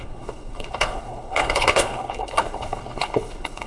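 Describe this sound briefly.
Clear plastic blister packaging crackling and clicking in irregular bursts as it is handled and flexed to free an action figure.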